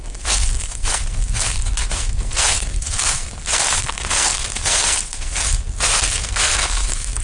FX Footsteps Leaves 01
walk, footstep, foot, footsteps, step, feet, foley, shoe, walking, steps